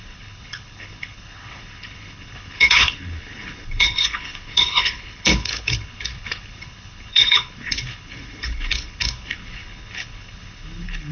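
A metal spoon clinking and scraping against a glass bowl of frosted flakes in milk, about eight sharp clinks with brief ringing. Between them, close-miked chewing of the milk-soaked cereal.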